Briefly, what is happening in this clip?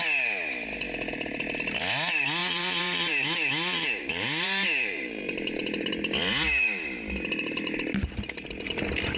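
Husqvarna 372XPW two-stroke chainsaw cutting into the base of a redwood under load, its engine note dipping and climbing back several times as it works through the cut.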